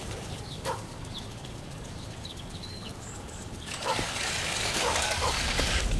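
Outdoor-style ambience: a soft hiss with a few short bird chirps, the hiss growing louder about three and a half seconds in and a low hum swelling near the end.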